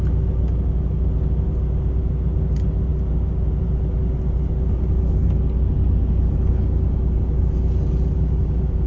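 Peterbilt 579's diesel engine idling with a steady low drone, heard inside the cab, with a few faint clicks as parts under the seat are handled.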